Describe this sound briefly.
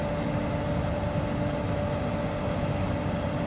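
Volvo wheel loader with a front-mounted snowblower attachment running steadily while blowing snow into a dump truck: a constant heavy diesel rumble with a steady whine over it.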